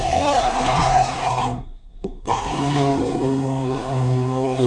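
Electric blender motor running, puréeing frozen banana chunks with milk, in two bursts of about two and three seconds with a short pause between.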